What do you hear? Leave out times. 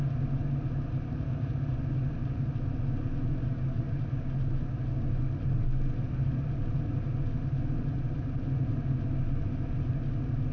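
Car driving at steady motorway speed, heard from inside the cabin: a steady low hum of engine and tyre road noise.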